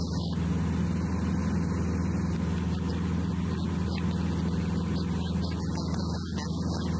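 Light aircraft's piston engine and propeller at a steady cruise, an even low drone with hiss above it and no change in power.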